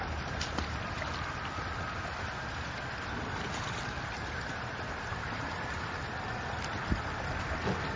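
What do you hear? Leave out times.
Hands working in a shallow muddy stream, with a few small splashes and knocks.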